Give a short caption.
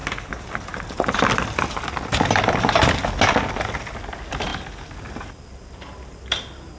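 A child's bicycle rolling over dry dirt and a small object.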